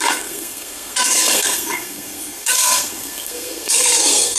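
A metal spatula scrapes and stirs potato and soya chunks around a metal kadai, in several separate strokes about a second apart. The chunks are frying in oil with spice paste, with a faint sizzle between strokes.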